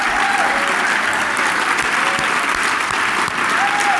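Audience applauding: a dense, sustained ovation, with a handful of loud, sharp claps close by in the middle.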